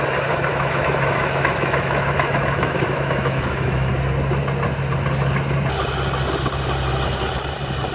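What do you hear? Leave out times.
Small crawler bulldozer's diesel engine running steadily as it pushes a pile of soil with its blade.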